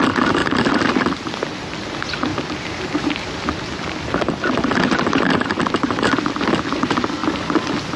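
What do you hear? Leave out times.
Rain falling, with many close drop ticks over a steady wash; it swells louder in stretches.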